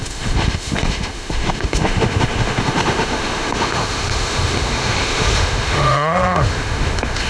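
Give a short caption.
Wind buffeting the microphone.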